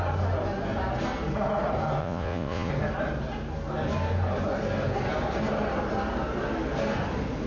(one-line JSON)
{"title": "Berlin Bürknerstr., backyard window - party, wind in tree", "date": "2010-06-12 00:18:00", "description": "party in the neighbourhood, wind in the tree in front of my window", "latitude": "52.49", "longitude": "13.42", "altitude": "45", "timezone": "Europe/Berlin"}